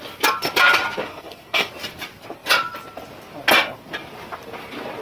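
A scattering of about six light clinks and knocks from small hard objects, a few with a brief ring.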